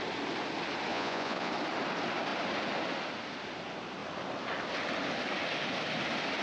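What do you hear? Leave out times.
Shore waves breaking and washing up the sandy beach.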